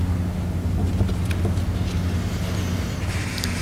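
Steady low hum with a few faint light clicks, likely paper handling at the lectern.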